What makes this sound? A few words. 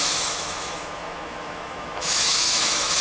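quadcopter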